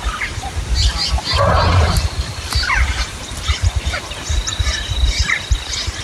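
Birds of the bush chirping and calling on all sides, with a thin steady high tone for a few seconds, while Dorper and Pedi sheep crop grass close by, a rustling crunch of torn grass about two seconds in.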